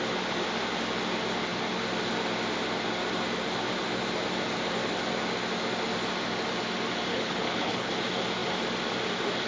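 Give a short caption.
TIG welding arc burning steadily at about 300 amps while a hot pass is laid in carbon steel pipe: an unbroken hiss with a low hum underneath.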